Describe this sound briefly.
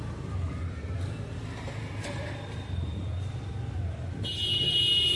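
Steady low rumble of a motorbike riding along a road.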